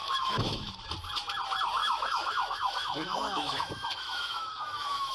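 Police car siren on the dashcam audio: a fast yelp warbling several times a second, then a slow wail gliding down in pitch near the end.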